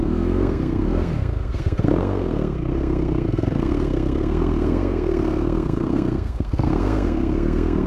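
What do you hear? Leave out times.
Yamaha YZ250F dirt bike's four-stroke single-cylinder engine revving up and down continuously with quick throttle blips on slow, technical trail riding, heard from a mic inside the rider's helmet. A few knocks and clatters from the bike going over the trail come through.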